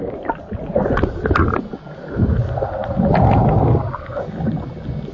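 Muffled underwater water noise picked up through a camera's housing: irregular sloshing and bubbling rumble with scattered sharp clicks.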